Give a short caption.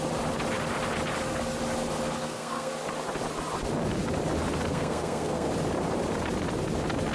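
Water rushing and splashing against the hull and bow of an outrigger boat moving fast, with wind buffeting the microphone.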